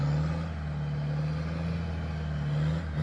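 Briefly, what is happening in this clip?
Toyota Land Cruiser's engine revving under load as it is winched out of a river, its spinning wheels churning the water.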